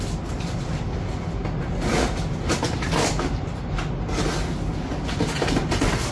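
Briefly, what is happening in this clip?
Cardboard shipping box being opened by hand: a series of separate scrapes, rips and knocks as the tape is worked loose and the flaps handled.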